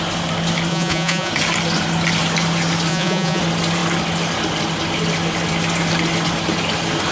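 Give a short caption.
A hand squishing and swishing a wet paste of ground crab legs in water in a plastic bowl, wringing the juice out of it, with a few sharper clicks and a steady low hum underneath.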